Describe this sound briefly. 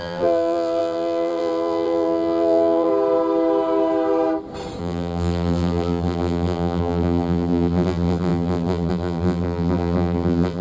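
Canadian Pacific EMD SD40-2 locomotive's multi-note air horn sounding four blasts.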